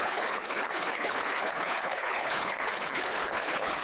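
A roomful of people applauding: many hands clapping in a dense, steady patter.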